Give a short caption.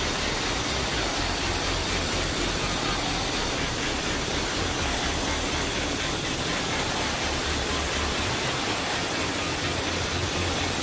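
Handheld angle grinder cutting a granite countertop slab, a steady, unbroken grinding noise that holds the same level throughout.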